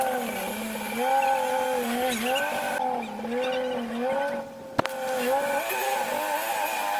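Jeep rock crawler's engine working under load, its pitch rising and falling again and again as the throttle is worked on a rock climb. A single sharp knock comes about five seconds in.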